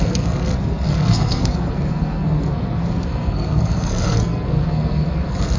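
Clay 3D printer running as it extrudes earthenware clay: a steady low hum with short stretches of higher hiss coming and going.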